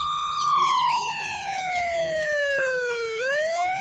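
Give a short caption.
A siren-like tone with overtones gliding in pitch.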